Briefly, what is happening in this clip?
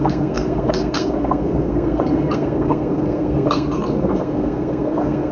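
Mouth sounds of drinking milk from a glass mug: small sips and swallows close to the microphone, with a faint steady hum underneath.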